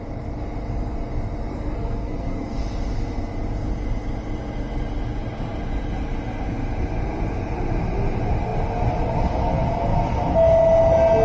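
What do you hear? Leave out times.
Kawasaki Sifang T251 metro train pulling away, heard from inside: its Mitsubishi Electric SiC hybrid IGBT-VVVF traction inverter whines in several rising tones as the train accelerates from a standstill.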